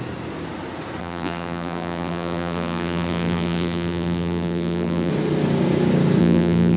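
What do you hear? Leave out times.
Motor vehicle engines on the road passing by.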